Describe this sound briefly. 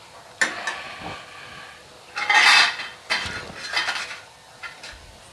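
Metal cookware and utensils clattering.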